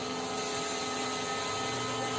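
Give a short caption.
Four-spindle CNC wood machining centre cutting small wooden parts: the spindles run with many steady tones over a dense cutting noise.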